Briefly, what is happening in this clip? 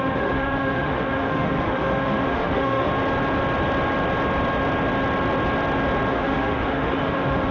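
Steady drone of an aircraft's motor and rushing airflow, heard from a camera mounted on the aircraft: a loud even rushing with a few constant whining tones over it that do not change.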